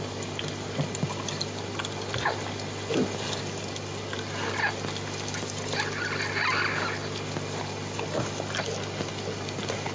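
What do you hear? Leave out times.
Shetland sheepdog mother licking her newborn puppy clean: faint, wet licking and smacking clicks over a steady low hum.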